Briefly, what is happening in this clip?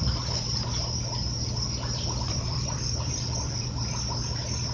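Crickets chirping continuously in a high, steady trill, over a low steady hum.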